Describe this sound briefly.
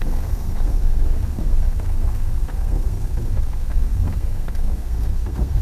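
Car rumble heard from inside the cabin as the car rolls slowly, with scattered small crackles and crunches from the tyres.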